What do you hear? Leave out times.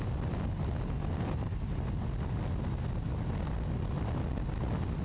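Steady wind rumble on the microphone of a Kawasaki Ninja 650 motorcycle riding at expressway speed.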